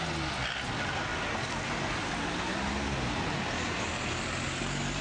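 Motor vehicle engines running close by as a box-bodied Isuzu pickup truck drives past, with more traffic coming up behind it.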